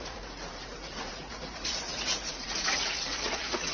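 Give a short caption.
Water splashing and running as raw potato slices are rinsed and drained in a steel colander.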